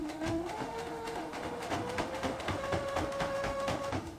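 Brother domestic sewing machine stitching, a quick run of needle clicks over its motor whine, which steps up in pitch about a second in. It stops shortly before the end.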